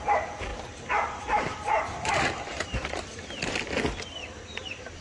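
Chickens calling: short clucks and several high, falling chick peeps, with a brief rustle about two seconds in.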